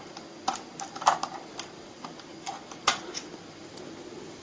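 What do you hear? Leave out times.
Flat screwdriver prying and scraping at the snap-fit plastic cap of a sewing machine motor housing: irregular small clicks and scrapes of metal on plastic.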